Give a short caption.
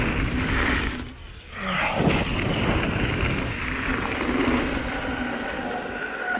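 Mountain bike riding fast down a rocky dirt trail: tyres crunching and rolling over stones, with the bike rattling and wind rushing over the helmet camera.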